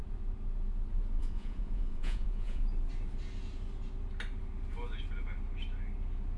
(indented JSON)
{
  "title": "berlin, in the bus, approaching hbf exit",
  "date": "2009-05-25 10:24:00",
  "description": "soundmap d: social ambiences/ listen to the people - in & outdoor nearfield recordings",
  "latitude": "52.53",
  "longitude": "13.37",
  "altitude": "29",
  "timezone": "Europe/Berlin"
}